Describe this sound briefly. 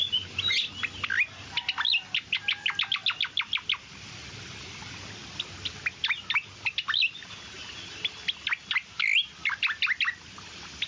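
Cucak koreng songbird singing: repeated bursts of fast chirps and trills, with a faint low hum underneath.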